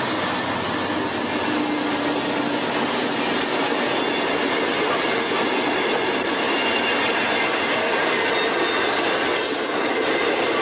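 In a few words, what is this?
freight train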